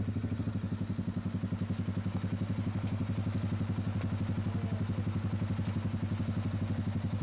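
ATV engine running close by as the four-wheeler pulls up and idles with a steady, even throb, then switched off and cutting out suddenly near the end.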